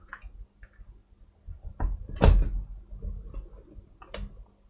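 Handling noise from working on an open laptop: scattered light clicks and knocks from the plastic chassis and its cables. The loudest knock comes about halfway through, and a sharp click follows near the end.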